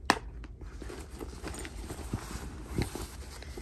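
A hand rummaging inside a leather tote bag: soft rustling and a few light knocks, with one sharp click just after the start.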